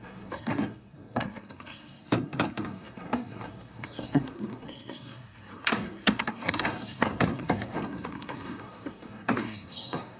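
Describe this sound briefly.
Irregular clicks, knocks and rustling from hands working the wiring and top panel of an Electrolux tumble dryer during a timer installation.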